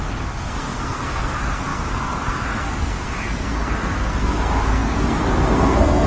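Outdoor field ambience: wind buffeting the microphone in an irregular low rumble that grows louder toward the end, with a faint hiss of rustling vegetation.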